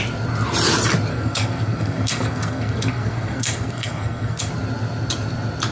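Snow crab shell cracking and snapping as it is broken apart by hand, about six sharp cracks spread over a few seconds, with a short slurp of eating about a second in.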